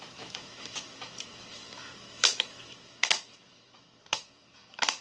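Scattered sharp clicks and taps, about half a dozen, mostly in the second half, from a plastic spoon and a thin clear plastic food container and lid being handled.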